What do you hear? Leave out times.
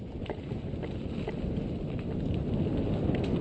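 Mountain bike being ridden along a dirt trail.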